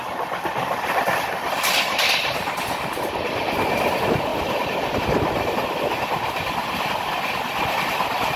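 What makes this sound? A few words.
train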